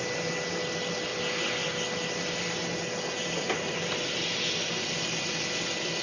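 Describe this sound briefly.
Air spray gun hissing steadily as it sprays paint, with a faint steady tone underneath.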